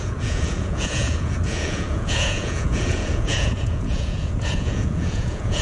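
A cyclist breathing hard, a hissing breath roughly once a second, over a steady low rumble of wind on the microphone.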